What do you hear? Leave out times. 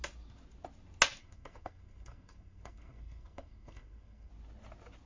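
Plastic snap clips of a laptop's front screen bezel popping loose as it is pried off the display lid.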